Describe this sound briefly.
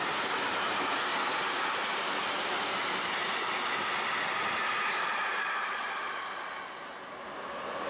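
Freight wagons rolling past on the rails, wheels clattering with a steady high squeal.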